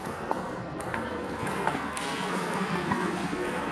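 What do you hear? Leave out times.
Table tennis ball being hit back and forth in a rally.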